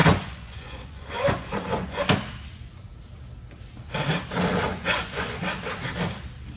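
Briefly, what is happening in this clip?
Thin wooden strips being worked by hand at a bench.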